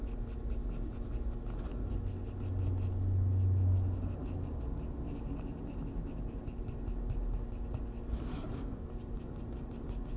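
Coloured pencil scratching on toned gray paper in quick, short repeated strokes, shading fur, with one louder stroke near the end.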